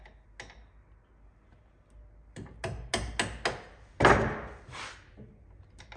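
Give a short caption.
Bevel-edge chisel cutting away the waste of a halving joint in pine, in several bursts of rapid tapping and chopping, with wood fibres splitting.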